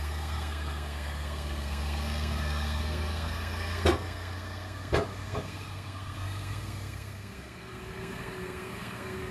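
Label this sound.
diesel engine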